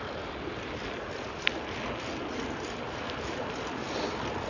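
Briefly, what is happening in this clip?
Bicycle ride along a road.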